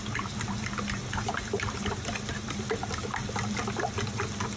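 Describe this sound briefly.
A fork beating raw eggs in a glass baking dish: quick, irregular clicks of the fork against the glass with the wet slosh of the egg, over a steady low hum.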